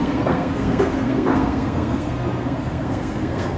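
KTX-Eum electric multiple-unit train moving slowly alongside the platform, its steady hum fading out a little past halfway as it slows. Three light knocks about half a second apart near the start.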